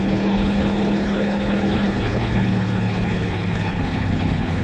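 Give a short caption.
Yamaha MT-10's crossplane inline-four engine under way, its pitch climbing and falling as it accelerates and eases off through bends.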